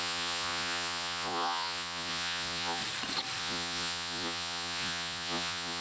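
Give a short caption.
Ground chili spice paste sizzling in hot oil in a metal wok, with a metal spatula stirring and scraping it against the pan in short, irregular strokes: the paste being sautéed until fragrant.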